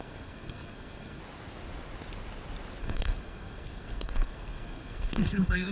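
Steady wind and water noise, with a few sharp knocks from about two and a half seconds in and a short voice-like sound near the end.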